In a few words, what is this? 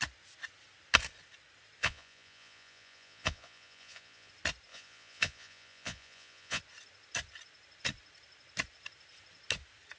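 digging tool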